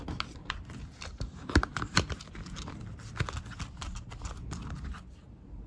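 Rigid plastic iPhone case, a SUPCASE Unicorn Beetle rugged case, being handled and fitted onto a dummy phone, with a clear plastic film crinkling: a quiet run of plastic crackles and clicks, loudest about one and a half seconds in, thinning out near the end.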